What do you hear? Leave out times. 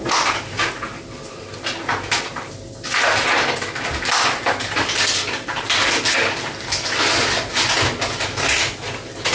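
Hands laying slices of cheese onto puff pastry on baking paper.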